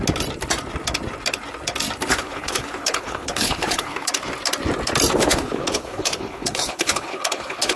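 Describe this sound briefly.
1 3/4 hp Economy hit-and-miss engine running: its valve gear and flywheel clatter in a rapid, even rhythm.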